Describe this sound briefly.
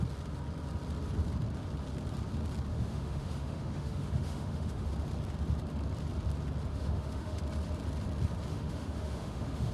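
Car driving on a highway in the rain, heard from inside the cabin: a steady low road and engine rumble under an even rain hiss.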